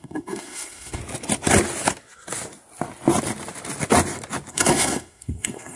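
Toy packaging being handled and opened: rustling and crinkling of cardboard and plastic with irregular sharp tearing sounds, the loudest about one and a half seconds in.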